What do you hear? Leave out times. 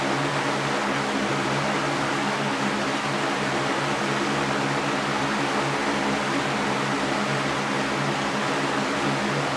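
Large Mastercraft electric fan running steadily: an even rush of air, with a steady low hum underneath.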